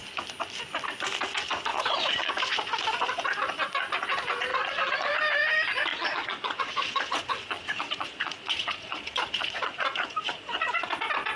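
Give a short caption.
Hens clucking while hens and pigeons feed, with a dense patter of beaks pecking grain off stone paving.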